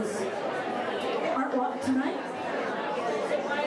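Chatter of several voices in a room, with a woman's voice close to the microphone.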